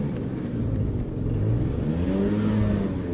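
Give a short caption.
Motor scooter engine running steadily while riding.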